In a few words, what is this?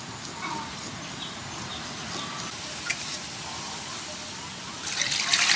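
fish scaling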